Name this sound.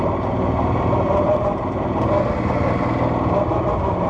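ATV engine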